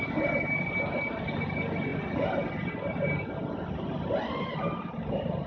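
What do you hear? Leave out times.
AWEA LP4021 bridge-type CNC vertical machining center running, with a steady high whine over machine and shop noise.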